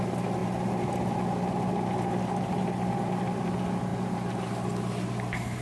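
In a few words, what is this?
aquarium filter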